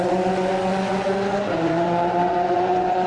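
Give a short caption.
Porsche 996 GT3 RSR race car's flat-six engine at racing speed, its pitch climbing and dropping sharply again and again with gear changes and stepping down on downshifts, across several passes.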